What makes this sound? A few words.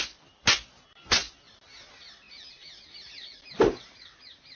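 cracks and birdsong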